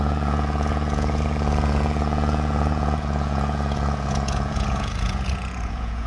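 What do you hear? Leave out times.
Kubota L4708 tractor's four-cylinder diesel engine running loud under load while it pulls a disc plough through dry field soil.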